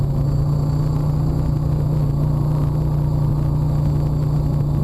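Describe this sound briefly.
Honda quad's single-cylinder four-stroke engine running steadily as the ATV rides a dirt trail.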